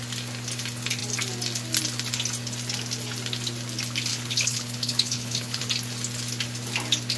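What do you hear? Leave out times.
Pork leg deep-frying in hot oil in a wide pan, the oil crackling and spitting in quick pops as the skin crisps in the oil's remaining heat after the flame is switched off.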